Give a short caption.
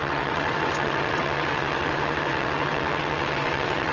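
A fire engine's engine idling, a constant steady hum, with faint voices of people talking over it.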